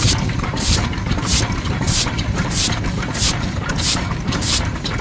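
Yanmar Type HC 10 hp single-cylinder diesel engine running, each exhaust stroke a breath-like puff from its silencer. There are about three puffs every two seconds, in an even rhythm over a steady low rumble.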